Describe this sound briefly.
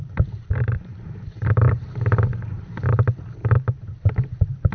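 Kayak moving through choppy sea: water slapping and splashing against the hull in quick, irregular strikes, over a steady low rumble of wind on the microphone.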